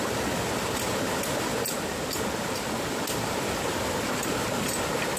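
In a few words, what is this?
stream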